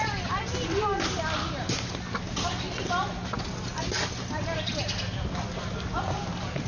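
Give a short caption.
Hoofbeats of a pony cantering and jumping on indoor arena footing, with scattered sharper knocks.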